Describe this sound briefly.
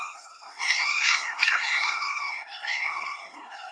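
Litter of three-week-old White Swiss Shepherd puppies whining and squealing, many short high cries that rise and fall and overlap one another.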